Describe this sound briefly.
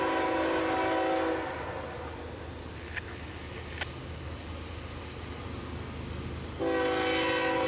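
Air horn of an approaching GE ES44DC freight locomotive sounding several long blasts.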